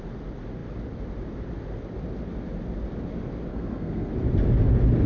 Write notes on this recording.
Recording of trains on "Red Bridge" in Bratislava, at this location railway line leads through city forest. Passenger train, freight trains.